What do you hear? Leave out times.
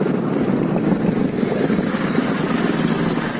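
Motorcycle engine running steadily while riding along a rough dirt road, mixed with wind and road noise on the handlebar-mounted microphone.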